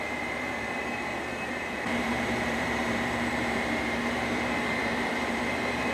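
Steady hum of air handling and equipment inside an industrial electrical room, with a constant high whine; it gets louder about two seconds in.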